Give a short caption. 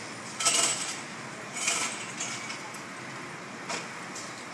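Construction workers tearing material out of a building wall and clearing the debris: irregular clanks, scrapes and clatters, about half a dozen.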